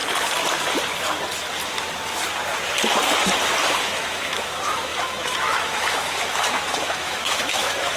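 Water lapping and splashing as a spotted seal pup swims at the surface, with a cluster of louder splashes about two and a half seconds in.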